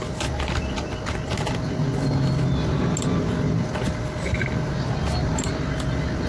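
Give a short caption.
Typing on a computer keyboard: quiet keystrokes, irregularly spaced.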